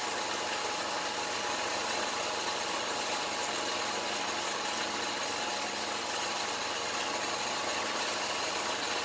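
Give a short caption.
Steady hiss of a gravity-cup air spray gun spraying paint onto a motorcycle frame, over the even running of an air compressor.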